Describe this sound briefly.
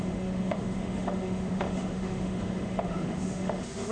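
Chef's knife chopping zucchini on a plastic cutting board.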